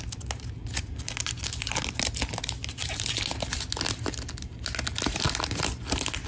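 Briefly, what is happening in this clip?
A foil hockey-card pack being torn open and its wrapper crinkled.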